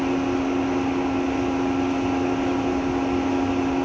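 Steady machinery hum aboard a container ship: a constant low drone with two steady tones over an even hiss.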